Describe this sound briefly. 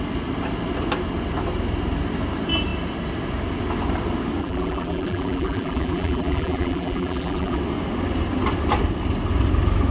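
Diesel engine of a Mahindra EarthMaster SX backhoe loader running steadily while its rear arm digs.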